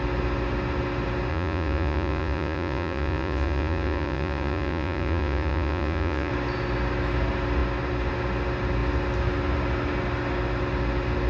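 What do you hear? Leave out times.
Steady low machine hum with a deep rumble and several constant tones in it, unchanging throughout.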